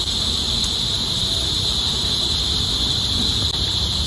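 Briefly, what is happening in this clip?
Insect chorus droning in one steady high-pitched band, unbroken throughout, over a low rumble.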